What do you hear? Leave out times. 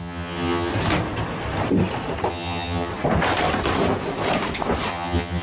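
Doors and drawers being opened and shut in a room search: scattered knocks and rattles.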